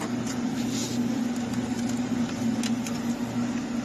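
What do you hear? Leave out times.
Plastic wiring-harness connectors rattling and clicking as they are handled and plugged together. A handful of sharp clicks are scattered over a steady low hum.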